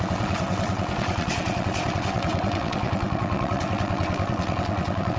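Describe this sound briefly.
Portable concrete mixer's engine running steadily at a constant speed, a continuous even drone.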